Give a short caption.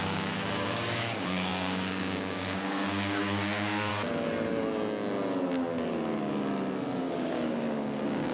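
Yamaha race motorcycle engines revving hard as the bikes run through corners, the pitch climbing and dropping with throttle and gear changes.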